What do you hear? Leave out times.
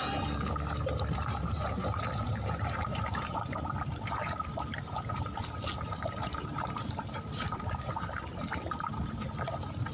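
Hot oil sizzling and crackling steadily around a whole chicken deep-frying in a large pot.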